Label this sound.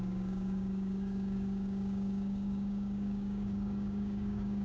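car engine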